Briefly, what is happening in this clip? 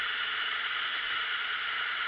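Steady rushing wind and road noise picked up by a camera riding on a moving motorcycle.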